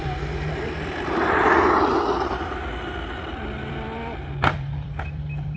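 Battery-powered remote-control car driving past on asphalt, its motor and tyres swelling to a peak about two seconds in and then fading away. A sharp click comes near the end.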